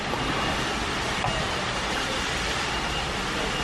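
Steady low rumble of a car cabin's background, with one short click about one and a half seconds in.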